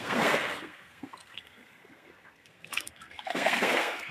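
Water splashing as a mesh scoop net is swept through shallow water, in two surges: one at the start and another about three and a half seconds in.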